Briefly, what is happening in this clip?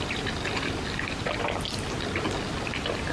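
Wet mouth sounds of eating black bean noodles: soft smacks and small clicks of chewing, faint and irregular.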